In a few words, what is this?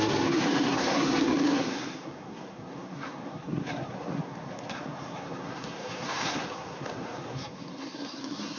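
boat motor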